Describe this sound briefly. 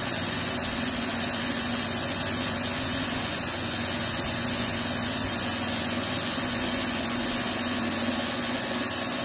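Old Craftsman corded electric drill running steadily with a high whine, driving a worm gear winch that winds in cable to raise a cantilever boat lift.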